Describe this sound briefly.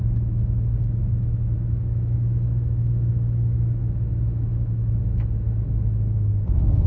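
Car engine and road noise heard from inside the cabin, a steady low hum while driving a winding hill road.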